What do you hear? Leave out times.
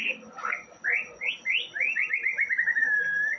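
Caged murai songbird singing: long varied phrases of quick whistled sweeps, rapid trills and falling slurs.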